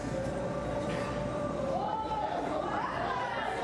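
Many voices praying aloud at once in a large hall. One louder voice rises and falls in pitch over the others.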